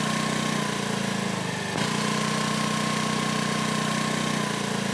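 Motor scooter's small engine running steadily, with a short click about two seconds in.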